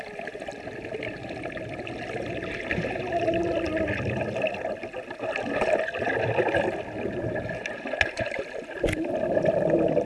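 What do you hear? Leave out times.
Underwater sound of a swimming pool picked up by a GoPro held beneath the surface.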